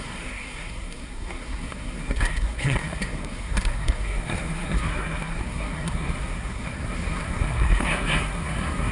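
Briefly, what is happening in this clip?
Wind rushing over the microphone and the rumble of tyres on asphalt from a bicycle being ridden.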